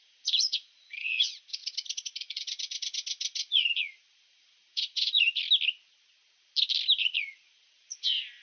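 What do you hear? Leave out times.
Small birds chirping and singing: a busy run of short, high chirps and trills one after another.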